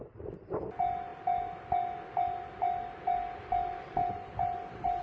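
Japanese railway level-crossing warning bell: a few faint knocks, then from about a second and a half in a single ringing tone struck a little over twice a second. It is the crossing alarm that signals a train approaching.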